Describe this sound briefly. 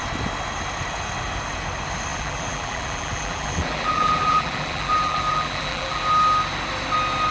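Steady rush and rumble of a fire engine's pump running and fire hoses spraying water, with a high steady whine over it and a few dull low thumps.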